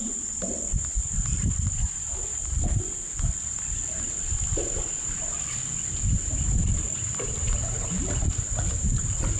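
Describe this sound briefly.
A steady, high-pitched chorus of insects buzzing without a break.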